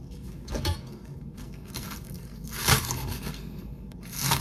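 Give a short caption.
Kitchen handling sounds: scattered clinks, taps and knocks of food and utensils being set into an enamel tray and on a wooden board.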